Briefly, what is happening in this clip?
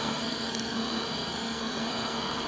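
TIG welding arc burning steadily with an even hiss and hum.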